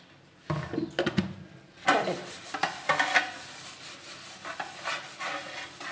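A few knocks as a ghee jar and an aluminium plate are handled, then a cloth rubbing ghee over the flat aluminium plate in a steady scrubbing scrape.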